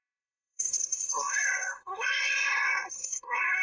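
A domestic cat meowing three times, long meows that rise and then fall in pitch; the last runs on past the end. Before and during the first meow there is a high, rapidly flickering shimmer.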